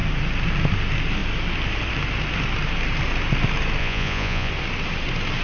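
N-scale model train running along the track, heard from a camera riding on it: a steady whir and hiss from the small motor and wheels, with a low rumble and occasional faint clicks.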